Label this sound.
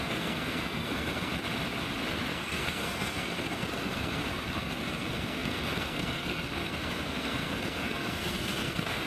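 motorcycle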